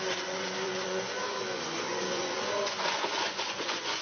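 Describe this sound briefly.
A Vax Energise Pulse Pet 750 W bagless upright vacuum cleaner running while being pushed back and forth over carpet, picking up grit.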